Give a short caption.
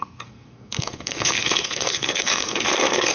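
Foil wrapper of a trading card pack crinkling and tearing as it is ripped open and the stack of cards pulled out.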